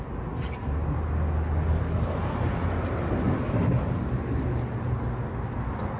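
Steady low rumble of road traffic, with the deep hum of passing vehicle engines shifting in pitch partway through.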